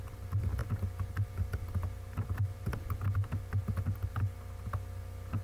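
Computer keyboard typing: a run of irregular keystrokes that thins out near the end.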